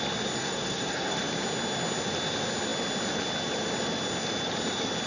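Steady rush of flowing river water, with a few thin, steady high-pitched tones above it.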